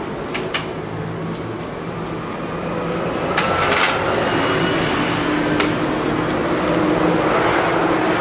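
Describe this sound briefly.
Steady road-traffic noise, vehicle engines running, with a few sharp clicks.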